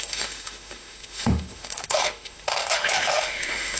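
Metal parts of a diffusion-pump stack being handled and fitted together: scattered clinks and knocks, with a dull thump about one and a half seconds in and another near the end.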